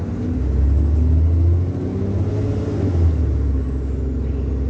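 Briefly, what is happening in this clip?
Diesel engine of a single-deck service bus under hard acceleration, heard from inside the bus: a loud, heavy rumble whose note climbs and drops as it pulls through the gears.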